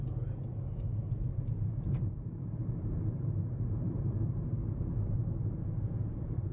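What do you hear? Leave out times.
Car cabin noise from inside a moving car.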